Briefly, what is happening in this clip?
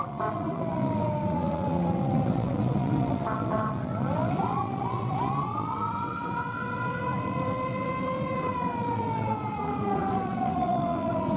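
Several emergency-vehicle sirens sounding together, their pitch slowly falling and rising in long wails.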